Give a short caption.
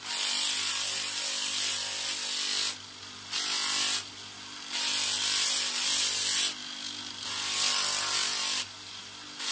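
Brass fitting sanded on a fine 600-grit sanding disc spun by a bench electric motor.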